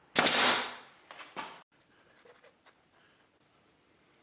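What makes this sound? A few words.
nail gun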